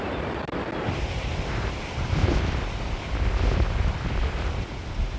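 Wind buffeting the microphone over a steady rush of water from a small waterfall.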